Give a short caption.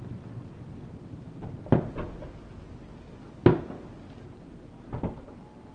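Distant aerial firework shells bursting: about six sharp booms at irregular intervals, each trailing off in a short echo.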